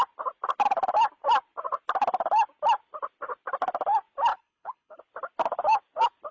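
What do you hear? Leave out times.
White-breasted waterhen (ruak-ruak) calls played as a bird-hunting lure recording: a loud, fast series of repeated croaking calls.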